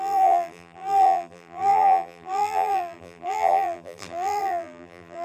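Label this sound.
toddler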